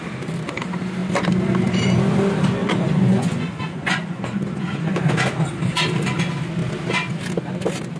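Sharp clicks and knocks every second or so from a hand tool and a spring hose clamp being worked on rubber coolant hoses in a car's engine bay, over a steady low hum.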